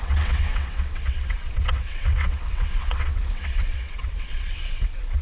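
Footsteps on a dirt trail and the clicks and rattle of mountain bikes being pushed uphill by hand, over an uneven low rumble. Two sharp clicks stand out about one and a half and three seconds in.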